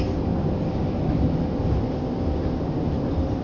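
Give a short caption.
Steady running noise inside a Toronto streetcar on the move: wheels rumbling on the rails and a steady hum from the electric drive.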